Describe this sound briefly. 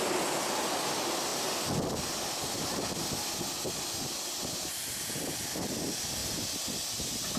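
Keihan 8000 series electric train passing through a station at speed.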